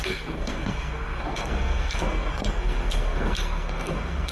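Close-miked eating sounds: sharp crackles and clicks of chewing and of fingers tearing crispy fried meat, with a loud double crack about a quarter second in. A low steady hum sits underneath.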